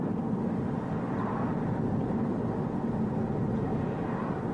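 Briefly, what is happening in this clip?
Steady tyre road noise from Bridgestone Regno tyres rolling on asphalt, heard inside a moving Toyota Corolla Touring Hybrid's cabin with the driver's window open a couple of centimetres. The owner puts the loud noise down to tyres on the road surface rather than wind.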